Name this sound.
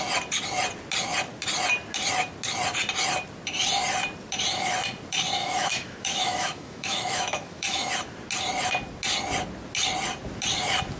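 file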